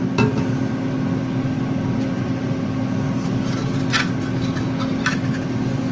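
A few light plastic clicks and knocks from a 3D-printed PLA bull figurine being handled and turned in the hand, the sharpest about half a second in, over a steady low hum.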